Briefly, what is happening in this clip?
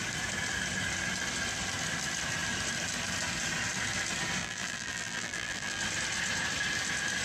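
Model railroad freight cars rolling along the track: a steady hiss of small wheels with many light clicks over the rail joints.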